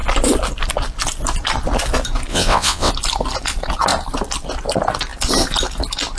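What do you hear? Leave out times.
Close-up eating sounds: a person chewing and crunching food with many small wet mouth clicks.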